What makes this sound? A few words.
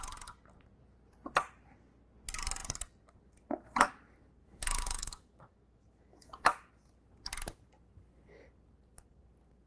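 ratchet wrench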